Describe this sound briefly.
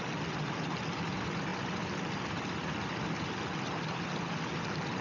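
Steady rushing and splashing of water running down a stepped cascade fountain.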